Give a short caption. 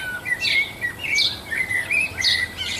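Small garden songbirds chirping and twittering: a dense run of short, high calls.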